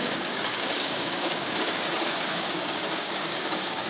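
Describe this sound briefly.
Early postwar Lionel GG1 O-gauge model electric locomotive and its cars running on three-rail tinplate track.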